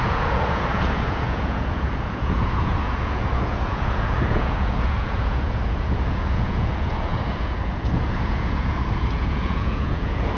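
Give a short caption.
Traffic on a busy city avenue: a steady wash of passing cars.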